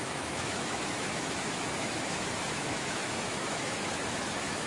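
Water rushing steadily over a low plastic-sheeted embankment and churning into foam below, an even rushing noise with no letup.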